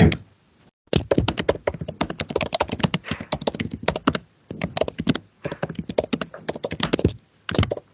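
Typing on a computer keyboard: a quick, irregular run of key clicks that starts about half a second in, with a couple of short pauses.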